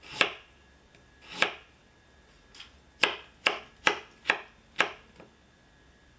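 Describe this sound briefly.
Chef's knife cutting vegetables on a wooden cutting board.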